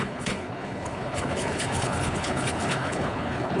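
Plastic seasoning shaker bottle shaken by hand: two sharp knocks in the first half-second, then a steady faint hiss.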